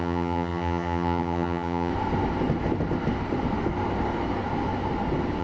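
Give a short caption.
Inside a JR Sobu Line Rapid commuter train running at speed between stations: a steady rumble of wheels on rail, with a steady whine running through it.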